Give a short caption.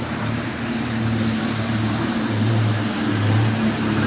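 Steady low drone of a distant engine that pulses slightly in strength.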